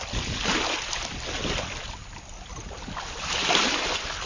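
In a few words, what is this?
water splashing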